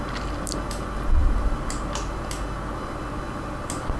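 A computer mouse clicking a handful of separate times, irregularly spaced, over a low steady hum.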